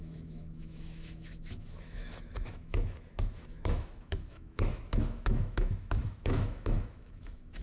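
Dough being kneaded by hand, thumping against the work surface in quick, uneven strokes, about two to three a second, from about two and a half seconds in. Before that, a steady low hum.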